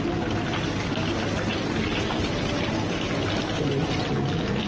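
Coated chicken frying in hot oil: a steady sizzle with scattered crackles.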